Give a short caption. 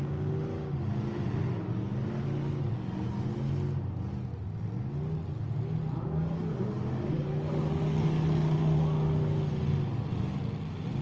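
Demolition derby car engines revving up and down over and over, several at once.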